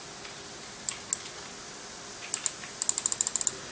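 Computer mouse button clicking: two clicks about a second in, two more at about two and a half seconds, then a quick run of about ten clicks, as if the button is being pressed again and again.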